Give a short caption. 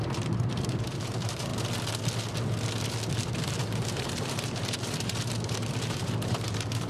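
Heavy rain pelting a moving car's windshield and roof as a dense patter of drops, over the steady low drone of the car on the road.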